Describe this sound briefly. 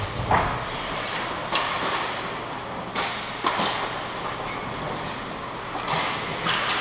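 Ice hockey play: skate blades scraping and carving the ice, with about half a dozen sharp clacks of sticks and puck.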